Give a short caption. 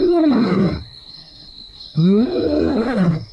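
Male lion roaring.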